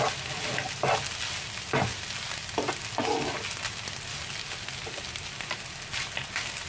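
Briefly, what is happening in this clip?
Rice and egg sizzling in a granite-coated nonstick frying pan as they are stir-fried for fried rice.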